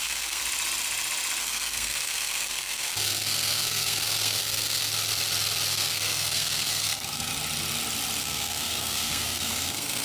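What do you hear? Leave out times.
A click from a bench power supply's switch.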